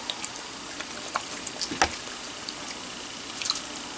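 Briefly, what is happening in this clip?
A young raccoon dabbling its paws in a plastic bowl of water, with small splashes and drips.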